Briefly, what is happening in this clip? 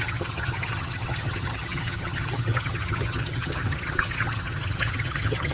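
Garden pond spitter fountain, a frog statue's jet of water splashing steadily into the pond.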